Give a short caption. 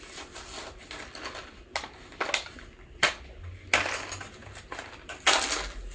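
Plastic packaging of a dice set being worked open by hand: irregular crackles and sharp clicks.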